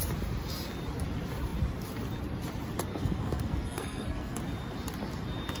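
Steady low rumble of outdoor city background noise with a few faint clicks.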